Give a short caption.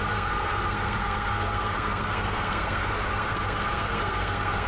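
Small metal-turning lathe running at steady speed, a constant motor hum with a steady whine.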